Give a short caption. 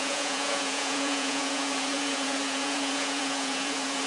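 Countertop blender running, blending a watery fruit smoothie of persimmon, banana and dates.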